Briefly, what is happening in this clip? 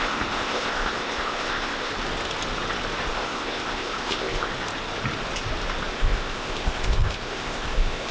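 Steady rain falling, an even hiss. A few sharp clicks stand out from it, the knife cutting through jackfruit seeds held in the hand.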